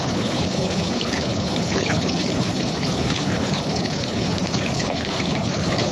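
Sheepshead frying, a steady sizzle full of fine crackles and pops.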